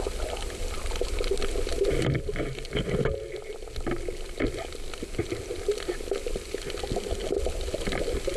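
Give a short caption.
Muffled underwater sound picked up by a submerged camera in shallow sea water: a steady low rumble with gurgling, and scattered knocks and splashes.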